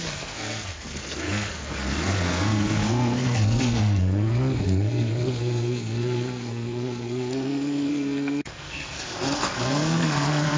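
Rally car engines on a gravel forest stage. One car is heard approaching, its revs dipping and climbing with gear changes and lifts. After a sudden cut about eight seconds in, a second car accelerates hard toward the listener, its revs rising and then holding high.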